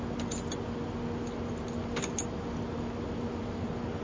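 Steady low rumble and hum of an idling vehicle engine, with a few light metallic clinks: two about half a second in and two about two seconds in, as steel eye bolts are handled against the hitch.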